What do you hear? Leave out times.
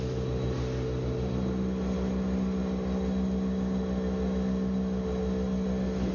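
An engine-driven sludge pump running steadily as it draws sludge out of the tank through a suction hose: a constant mechanical hum whose note shifts a couple of times.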